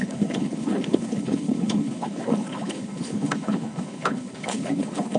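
Water lapping against the hull of a small boat, a steady low wash scattered with many short light clicks and taps.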